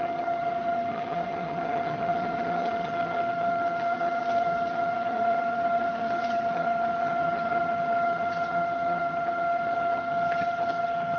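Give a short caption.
Railway level-crossing warning alarm sounding one steady, unbroken tone as a train approaches the crossing, with a low rumble underneath.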